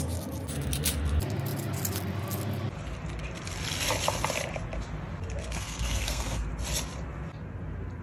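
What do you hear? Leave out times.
Water running and splashing into a plastic bowl of çiriş (Eremurus) shoots, with scattered clicks and rustles from the leaves being handled.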